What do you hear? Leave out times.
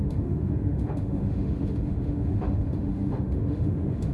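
BLS RABe 515 (Stadler KISS double-deck electric multiple unit) running along the line, heard from the driver's cab: a steady low rumble of wheels on rail with a constant hum and occasional faint ticks.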